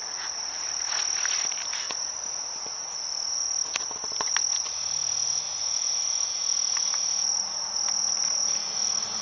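Insects trilling in a steady, unbroken high-pitched drone, with a few faint clicks about three and a half seconds in.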